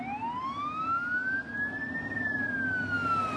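Responding fire apparatus siren on a slow wail: the tone bottoms out just after the start, rises for about two seconds, then begins to fall again. Under it a heavy truck engine rumbles, growing louder near the end as the fire engine comes close.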